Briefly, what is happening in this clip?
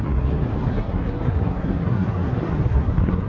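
Steady road noise from a car driving at highway speed, with low wind rumble on the microphone over tyre and road hiss.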